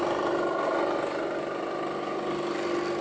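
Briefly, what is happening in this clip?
Motors of a pan-tilt antenna tracker whining steadily as they turn the Yagi antenna to follow a predicted path.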